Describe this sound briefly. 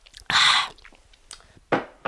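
Close-miked drinking sounds from a mug held beside the microphone.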